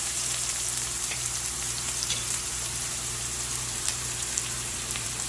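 Chopped ginger, garlic and shallots sautéing in hot olive oil in a wok: a steady sizzle with scattered small crackles.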